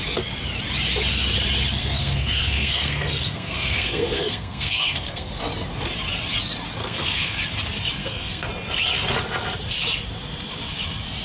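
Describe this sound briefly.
High whine of 1/24-scale RC rock crawlers' small electric motors and geared transmissions, wavering up and down in pitch with the throttle. Frequent clicks and knocks from the tyres and chassis against the rocks.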